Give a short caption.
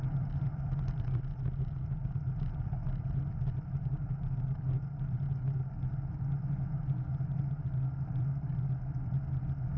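Steady low rumble of travel at a camera mounted on a moving vehicle: drone and wind noise.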